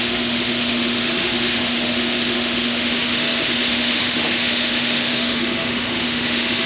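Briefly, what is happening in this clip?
Cabbage frying and sizzling in a skillet while it is stirred with metal tongs.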